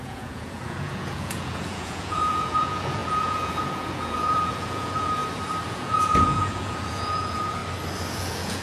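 A reversing alarm beeps with a steady, evenly pulsing high tone for about five seconds over a constant low rumble. A single thump comes about six seconds in.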